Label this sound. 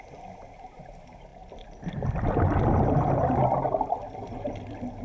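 scuba bubbles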